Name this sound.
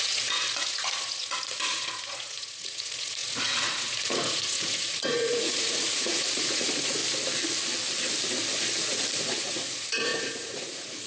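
frying food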